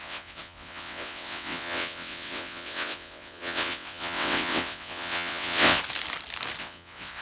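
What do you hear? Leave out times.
Packaging crinkling and rustling as it is handled, with a few sharper crackles.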